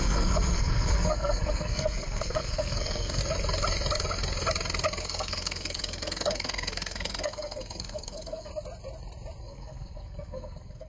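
Car engine and road and wind noise while driving at highway speed, fading gradually and then cutting off at the end.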